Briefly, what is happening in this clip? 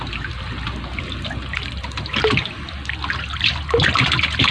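Water splashing and dripping as a fishing net is hauled by hand out of the water.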